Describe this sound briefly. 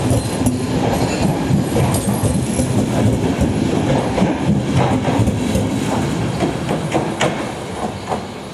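Electric-hauled passenger train running into a station past the platform: the sound swells as the locomotive comes level.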